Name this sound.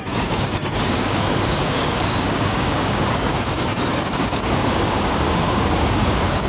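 songbird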